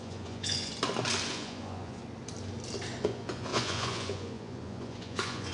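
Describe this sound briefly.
Crushed ice being scooped from an ice bucket and dropped into a stainless-steel cocktail shaker tin: irregular clinks, rattles and scrapes of ice against metal and plastic, over a steady low hum.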